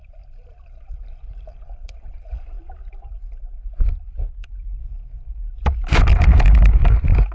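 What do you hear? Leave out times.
Underwater sound from a submerged camera: bubbling, gurgling water.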